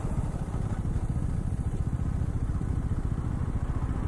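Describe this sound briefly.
KTM 390 Adventure's single-cylinder engine running at low revs as the bike rolls slowly, with a fast, low, pulsing thrum.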